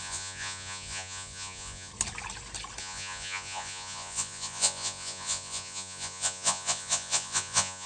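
Wire whisk beating mascarpone into milk in a stainless steel saucepan to work out the lumps: liquid swishing, with the whisk clicking against the pan. From about halfway through the clicks get louder and come in a quick run of several a second.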